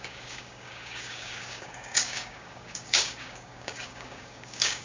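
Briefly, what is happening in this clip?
Plastic protective film and its paper backing sheet being handled and flexed: soft rustling with sharp crackles.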